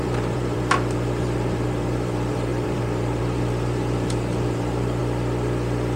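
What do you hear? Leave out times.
Steady electric hum of a running fan motor, with a few light knocks and one sharp click from metal carburettor parts and tools handled on the bench.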